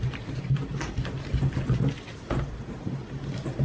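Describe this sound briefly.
Mini Phillips screwdriver working the screws of a laptop's bottom cover: irregular light clicks and ticks of metal on screw and plastic, over a faint steady low hum.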